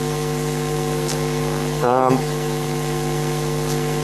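Steady electrical mains hum. About two seconds in, a man makes one short vocal sound, with a faint click a little before it.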